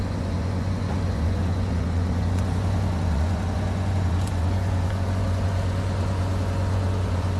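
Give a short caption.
Heavy diesel engine idling steadily, a low even drone.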